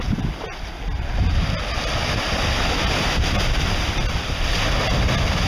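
Small surf waves washing in the shallows, with wind buffeting the microphone.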